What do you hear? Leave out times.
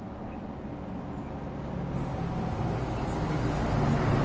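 Heavy multi-axle goods truck's engine and tyres passing close by on the highway.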